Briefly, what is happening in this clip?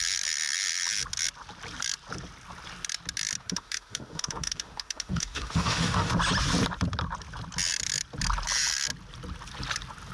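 Wind buffeting the microphone over choppy sea against a kayak, with water sloshing and scattered knocks and clatter from handling gear aboard.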